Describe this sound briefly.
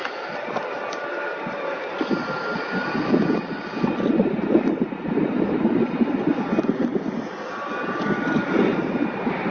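Heavy construction machinery running steadily, a mechanical drone carrying a thin whine that slowly rises and falls.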